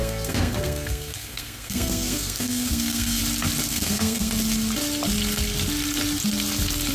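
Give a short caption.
Food frying in hot oil in a wok.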